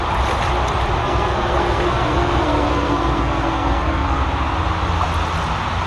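Shallow brook water running and splashing over stones where the channel beside a concrete pipe has just been cleared, over a steady low rumble. A faint hum drifts through around the middle.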